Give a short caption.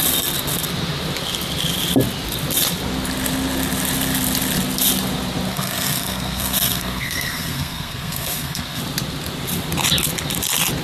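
Clay spice pots and their lids knocking sharply on a wooden table, about a dozen separate clacks.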